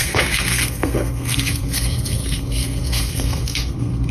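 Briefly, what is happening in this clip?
Close-miked handling of a new gaming headset: plastic packaging being pulled and torn off.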